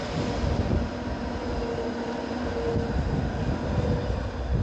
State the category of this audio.
Sound effects > Vehicles